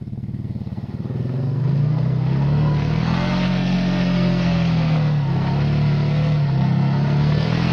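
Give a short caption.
Honda ATV engine running at low throttle.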